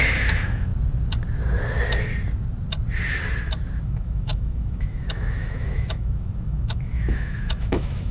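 A ticking clock, faint and even at a little more than one tick a second, over soft slow breathing from sleeping students.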